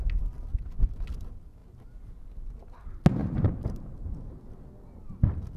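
Aerial firework shells bursting. A low rumble at the start gives way to a sharp crack about half a second in, then a loud boom about two and a half seconds in and another near the end, each trailing off in a rumbling echo.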